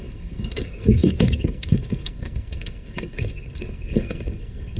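Knocks and clattering against a plastic fishing kayak's hull and deck while a freshly caught crappie is landed and handled, loudest in a cluster of knocks about a second in, with scattered clicks after.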